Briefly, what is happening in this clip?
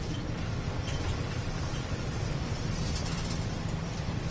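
Steady drone of a route bus's engine and road noise heard from inside the cabin as it drives along at an even pace.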